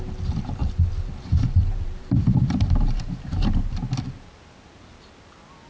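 Irregular knocks, clicks and rubbing of fishing tackle being handled aboard a sea kayak. They stop about two-thirds of the way through, leaving near silence.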